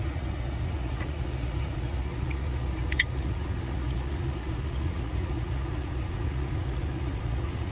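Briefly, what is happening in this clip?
Steady low rumble of a car engine idling, heard from inside the cabin, with a few brief sharp clicks over it.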